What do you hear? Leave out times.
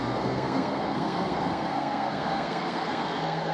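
Class 158 diesel multiple unit's underfloor diesel engines running steadily beside the platform.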